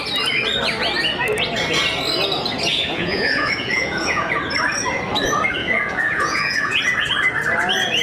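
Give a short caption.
White-rumped shama singing in a cage: fast, varied chirps, whistles and harsh notes, over a dense chorus of many other birds singing at once.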